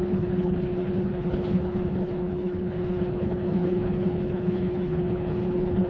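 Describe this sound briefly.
Steady machine hum of a stopped Amtrak passenger train, heard from inside its rear car, with one constant tone over a lower rumble and a few faint clicks.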